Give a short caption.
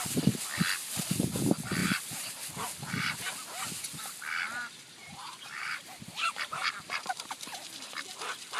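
American Pekin ducks quacking in many short calls, close by, as they eat corn from a hand.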